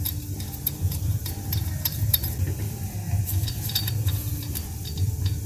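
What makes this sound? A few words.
hand tools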